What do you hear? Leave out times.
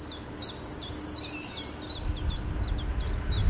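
GB Railfreight Class 66 diesel locomotive, with its EMD two-stroke V12 engine, approaching at the head of an engineering train.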